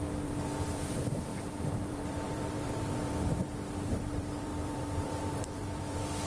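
Steady mechanical ventilation hum in a kitchen: a low rumble with a constant two-tone whine, with a faint click near the end.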